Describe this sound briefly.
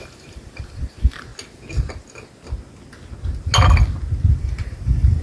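A cat chewing and crunching on a meaty chicken bone: faint scattered clicks.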